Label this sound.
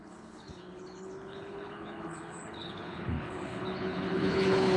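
race car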